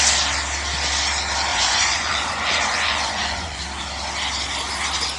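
Kingtech K-260 turbine of a large RC Havoc jet flying past, a steady rushing whoosh, easing off slightly near the end.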